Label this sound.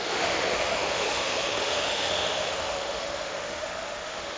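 truck engine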